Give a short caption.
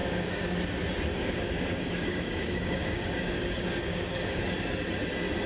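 Railroad tank cars of an ethanol freight train rolling past at steady speed: a continuous rumble of steel wheels on rail, with faint steady high tones running over it.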